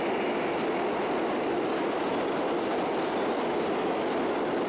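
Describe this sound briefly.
NYC subway trains running through an underground station.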